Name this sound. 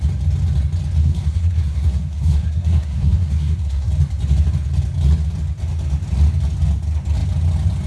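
car engine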